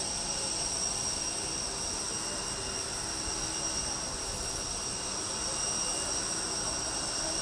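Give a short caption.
Steady, high-pitched jet turbine whine with a lower hum underneath from a parked Boeing 747 (the VC-25A Air Force One), running at idle on the ramp.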